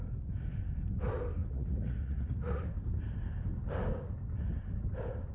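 A person breathing hard close to the microphone, a strong breath about every second and a half with softer ones between, over a steady low rumble.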